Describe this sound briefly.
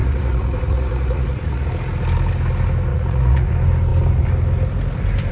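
A motor vehicle engine running steadily with a low rumble, carried over an unpaved dirt road.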